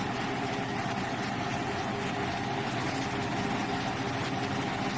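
Bhatura deep-frying in hot oil: a steady sizzle, with a steady low hum underneath.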